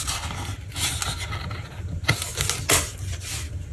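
Stiff cardboard calendar folder being handled and unfolded: faint rustling and scraping of card, with a sharp tap at the start and two light taps near three seconds in.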